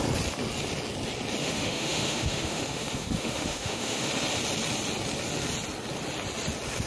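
Wind buffeting the microphone outdoors: a steady rushing noise with a few low thumps of gusts.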